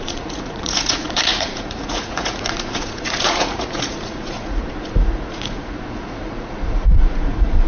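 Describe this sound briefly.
A foil trading-card pack being torn open.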